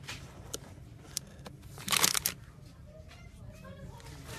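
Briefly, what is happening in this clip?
Crinkling and rustling handling noise in several short bursts.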